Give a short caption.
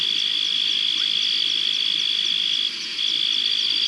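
Night chorus of frogs and insects.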